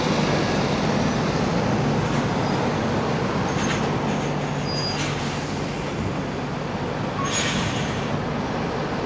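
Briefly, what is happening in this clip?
Diesel engines of heavy goods lorries running as they pull around a roundabout, with other traffic passing.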